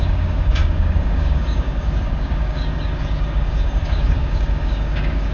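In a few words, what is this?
truck engine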